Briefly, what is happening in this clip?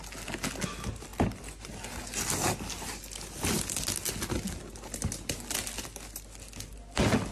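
Packing tape being picked at, peeled and torn off a cardboard shipping box, with crinkling packaging and rustling cardboard.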